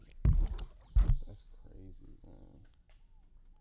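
Two loud, sudden hits about three-quarters of a second apart, near the start, from a crocodile at the water's surface right beside the boat. Each has a short splashy tail.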